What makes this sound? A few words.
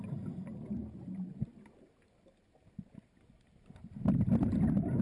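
scuba bubbles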